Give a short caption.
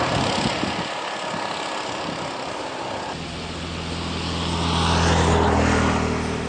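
Road traffic: about four vehicles pass one after another.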